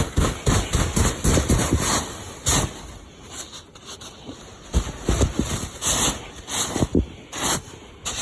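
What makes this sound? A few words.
footsteps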